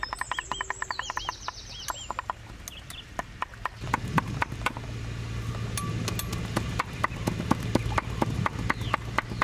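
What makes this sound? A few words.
knocking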